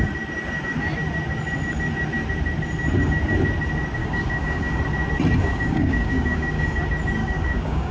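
Transport for Wales Class 230 (converted D Stock) unit standing at the platform with a steady low running hum and a thin, steady high-pitched tone that stops near the end. A sharp knock about three seconds in, then two louder knocks about five and a half and six seconds in.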